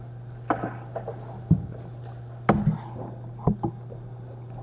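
Slow footsteps on a hardwood floor, about one knock a second with lighter taps between, over a steady low hum.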